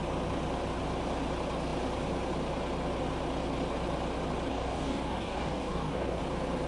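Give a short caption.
Heavy diesel truck engines running at low revs, a steady drone that does not change in pitch or loudness.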